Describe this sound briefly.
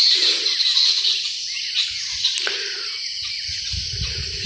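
Steady high-pitched chorus of insects.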